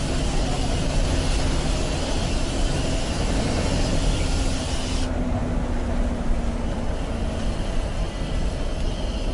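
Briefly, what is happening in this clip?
Steady low rumble of a moving intercity bus, engine and road noise heard from inside the cabin.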